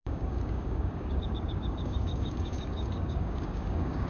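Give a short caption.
Outdoor background of a steady low rumble.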